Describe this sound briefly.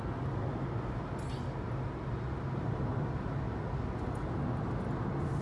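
Steady road and engine noise of a car driving at highway speed, heard from inside the cabin as a constant low rumble.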